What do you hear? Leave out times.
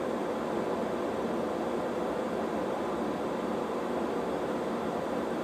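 Steady pink-noise test signal played through the PA's top loudspeakers for an acoustic measurement, with little deep bass because the subwoofers are not part of this measurement. It switches on and off abruptly.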